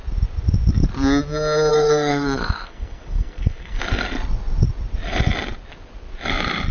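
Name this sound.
human voice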